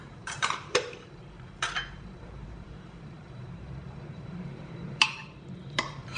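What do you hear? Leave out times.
Pressure cooker lid twisted open and lifted off with a few metal clanks.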